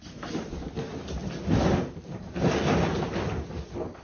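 Kitten eating wet cat food off a plate: irregular wet chewing and smacking, loudest about two and three seconds in.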